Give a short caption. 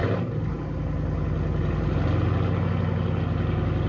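A motor vehicle engine starts and runs steadily and loudly.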